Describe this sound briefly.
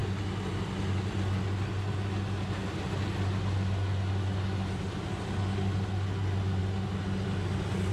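Kubota combine harvester's diesel engine running steadily while harvesting rice, a constant low hum.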